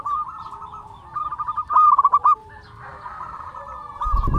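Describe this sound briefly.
Zebra dove (perkutut) cooing.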